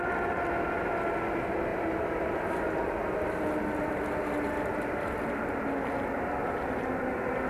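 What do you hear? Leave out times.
A steady, loud motor-like drone with a noisy hiss.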